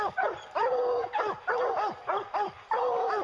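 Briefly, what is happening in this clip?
A pack of English hounds barking at the tree, rapid overlapping barks from several dogs with hardly a break: treed barking, the sign that they have a black bear up the tree.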